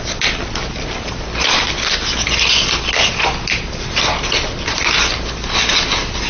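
Blind-box toy packaging being handled and opened by hand: scattered short crinkles, clicks and snaps, with one sharper snap about one and a half seconds in.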